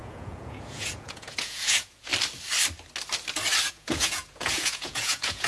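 A hand tool scraping over a patched plaster wall in a quick, irregular run of short strokes, two or three a second, starting about a second in.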